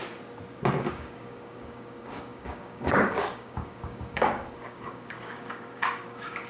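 Kitchen knife cutting a bell pepper on a plastic cutting board: a handful of separate knocks of blade and pepper against the board, the loudest about three seconds in, with a knife being set down near the end.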